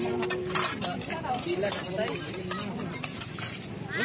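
Serving spoons clinking and scraping against a steel pot and plates as food is dished out: a rapid run of sharp clicks, over background chatter of voices.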